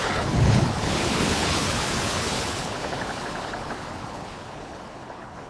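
Wind rushing over the microphone with the wash of the sea, a brief low gust about half a second in, then fading out steadily over the last few seconds.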